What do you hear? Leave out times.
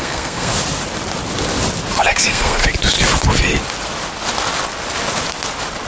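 Close-miked rustling of a fabric pouch being handled and squeezed in the hands, with a few sharp little clicks.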